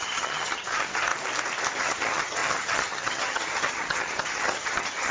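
Audience applauding: a dense clatter of many hands clapping, steady throughout.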